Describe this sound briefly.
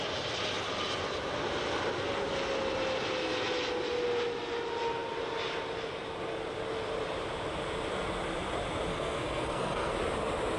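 Boeing 777-300ER's GE90 jet engines on a landing pass.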